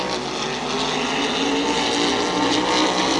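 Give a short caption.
Open-wheel modified race cars running at racing speed around a short oval, their engines swelling and fading again and again as the cars go by, the pitch dropping as each passes.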